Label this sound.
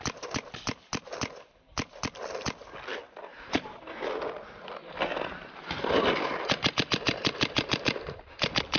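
paintball marker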